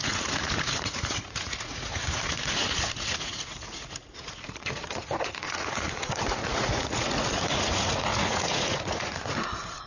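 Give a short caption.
Crumpled newspaper packing crinkling and rustling as hands dig through it inside a foam-lined shipping box.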